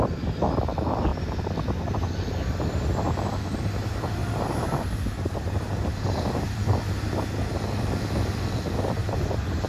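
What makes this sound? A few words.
car engine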